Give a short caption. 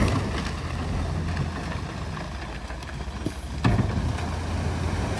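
Heavy diesel earthmoving machinery, dozers and dump trucks, running with a steady low engine drone and scattered knocks.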